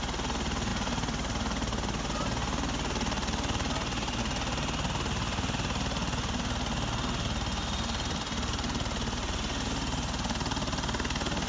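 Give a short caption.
Helicopter in flight: a steady, unbroken rotor and engine noise with a deep rumble at the bottom.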